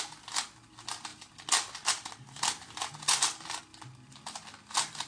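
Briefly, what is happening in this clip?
A Dayan MF8 4x4x4 speed cube with a ball core being turned fast by hand during a solve: rapid runs of clicking plastic layer turns, broken by brief pauses.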